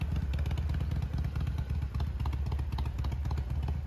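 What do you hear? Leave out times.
Harley-Davidson XL1200C Sportster's air-cooled V-twin running steadily at idle through an aftermarket muffler, with a loud, even low exhaust rumble.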